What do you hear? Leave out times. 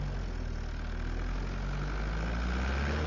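Birds chirping and singing in short repeated phrases.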